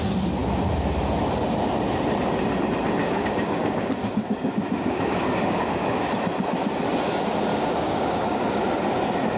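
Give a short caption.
A rake of passenger coaches rolling past at speed: a steady rumble of wheels on the rails.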